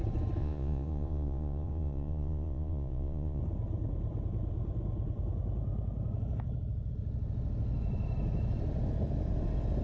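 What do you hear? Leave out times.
Indian V-twin cruiser motorcycle engine running at cruising speed, a steady low rumble, with wind buffeting the helmet-mounted microphone. A faint whine rises and falls a few times over it.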